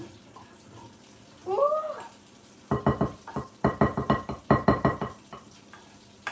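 A wooden spatula scraping and tapping fried onions out of a frying pan into a glass mixing bowl: a fast run of taps from about two and a half seconds in, each with a slight ring. A short wavering squeak about one and a half seconds in.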